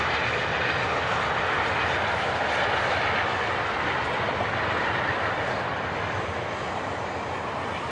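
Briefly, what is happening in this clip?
Diesel-hauled passenger train passing close by.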